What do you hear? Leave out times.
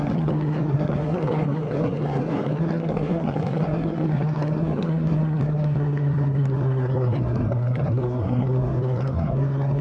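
A vehicle engine running steadily while under way, loud, over a rushing noise.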